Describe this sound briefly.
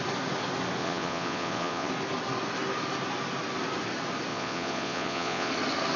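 Model railway trains running round the track: a steady whirring of small electric motors and wheels on the rails.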